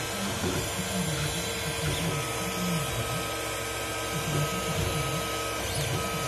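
Alfawise U30 3D printer running, its stepper motors whining in short moves that keep changing pitch, over a steady hum.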